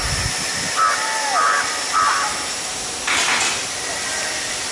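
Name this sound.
bird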